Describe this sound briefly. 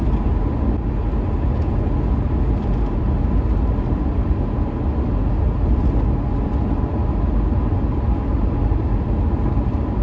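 Steady driving noise inside a Ford Crown Victoria cruising on a wet two-lane road: a low drone from the engine and the tyres on wet pavement, with a faint steady whine above it.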